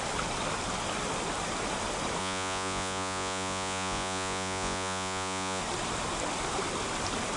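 Steady rush of a shallow, rocky mountain stream with a small cascade just upstream: an even wash of running water that does not change.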